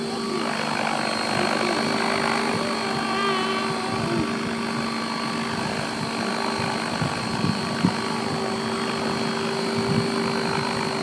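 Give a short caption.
Align T-Rex 600 RC helicopter in an MD500E scale body hovering: a steady drone of rotor and drive with a high whine.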